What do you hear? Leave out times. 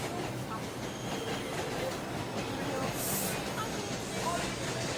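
A New York City Subway 2 train of R142 cars departing an elevated station.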